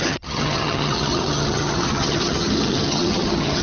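Ashok Leyland tipper truck's diesel engine running with road noise as the truck drives, a steady rumble. The sound drops out for an instant about half a second in.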